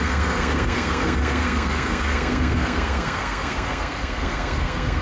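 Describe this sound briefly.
Diesel trains running at a railway platform: a low, pulsing engine rumble as a local diesel multiple unit pulls through behind the platform.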